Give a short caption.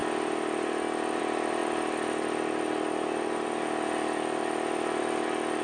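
Central Pneumatic oil-lubricated upright air compressor running steadily, its electric motor and piston pump filling the tank with an even, loud hum.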